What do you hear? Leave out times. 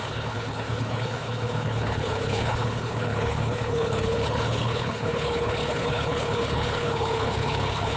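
Kubota M95-series farm tractor's diesel engine running under load as it works a rear rotary tiller through wet mud.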